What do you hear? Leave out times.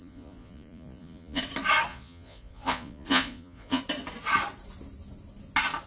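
A utensil scraping and clinking against a frying pan as a flour tortilla is turned and pressed in it: one click early.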